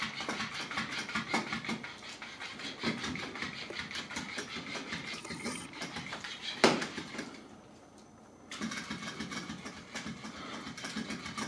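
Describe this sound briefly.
Electric flopping fish cat toy running: its small motor whirs with a fast rattling tap as the fabric fish flaps against a wooden floor.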